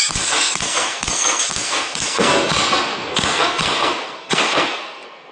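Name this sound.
pistol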